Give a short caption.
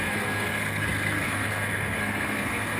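Flathead racing kart engine at full racing speed, heard up close from on board: a loud, steady engine drone whose pitch barely changes.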